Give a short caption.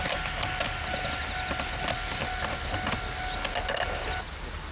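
ED45 electric locomotive passing on the Sanki Railway, its wheels clacking over rail joints with a steady whine.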